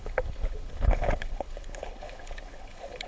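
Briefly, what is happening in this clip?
Water sloshing and bubbling around a camera filming underwater while snorkeling, a shifting dull wash of sound with a couple of short knocks.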